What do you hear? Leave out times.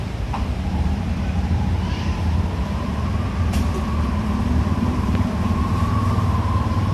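Steady low rumble of a motor vehicle engine running.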